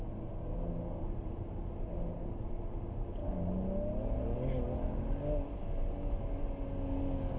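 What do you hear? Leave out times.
BMW 335i's turbocharged 3.0-litre straight-six, fitted with an AC Schnitzer rear silencer, heard from inside the cabin under hard acceleration on the road.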